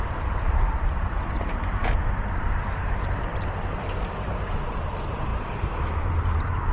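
Steady wind rumble on the microphone over surf washing on a sandy beach.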